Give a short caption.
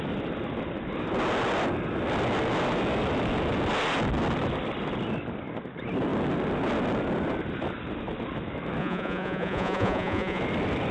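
Onboard sound of a Tamiya TT-01 electric RC touring car driving fast on asphalt: a loud, steady rush of wind buffeting and tyre and drivetrain noise on the car-mounted camera's microphone, with a faint motor whine rising and falling as the throttle changes.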